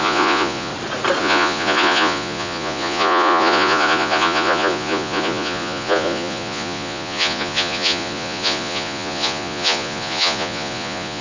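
A small hamster scrabbling, its claws making bursts of fast, light ticking, followed by several sharp separate clicks in the second half.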